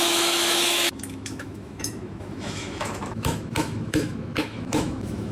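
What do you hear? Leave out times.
Knife blade chopping through fish and striking a wooden cutting board, a long run of sharp knocks at irregular intervals, as a large fish is cut into steaks.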